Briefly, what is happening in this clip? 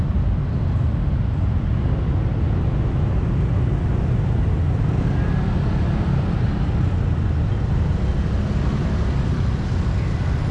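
Steady street traffic noise with a continuous low rumble of engines, and voices in the background.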